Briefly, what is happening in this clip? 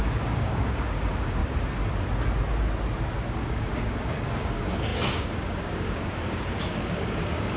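City street traffic.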